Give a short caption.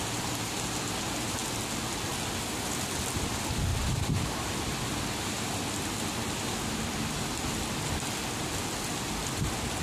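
Torrential rain falling steadily, an even hiss of downpour with a few brief dull knocks.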